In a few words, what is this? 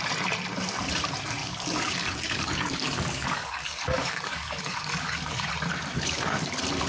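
tap water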